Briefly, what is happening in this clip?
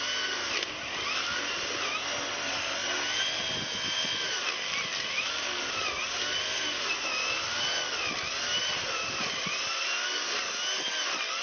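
Brush cutter engine running under load as it drives a homemade weeding head through weeds in a flooded rice paddy. Its pitch rises and falls again and again.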